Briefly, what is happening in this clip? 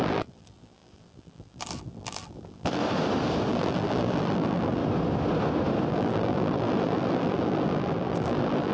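Continuous roar of Dukono volcano's explosive eruption, ash and volcanic bombs blasting from the vent.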